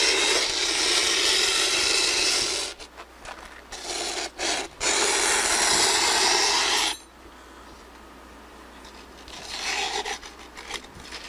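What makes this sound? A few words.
scraping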